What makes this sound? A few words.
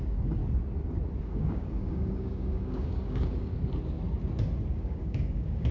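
wind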